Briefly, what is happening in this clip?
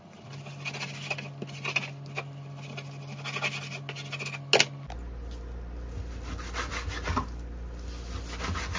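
Kitchen prep handling noise.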